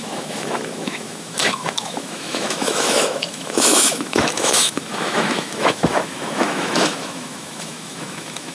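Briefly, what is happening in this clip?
A person chewing a mouthful of sour Skittles: irregular wet mouth sounds, smacks and clicks.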